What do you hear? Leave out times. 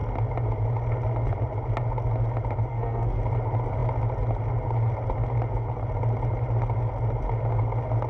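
Steady low rumble of wind buffeting a handlebar-mounted GoPro Hero 4 and its microphone while cycling.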